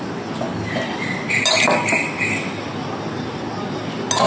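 Metal spoon clinking against a stainless-steel plate while tempering is spooned over dhokla: a few clinks about one and a half seconds in with a brief ringing tone, then one sharp clink near the end.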